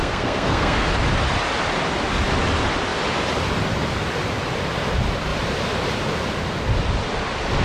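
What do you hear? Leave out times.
Lake Erie surf breaking in a continuous wash, with gusty wind buffeting the microphone in uneven low rumbles.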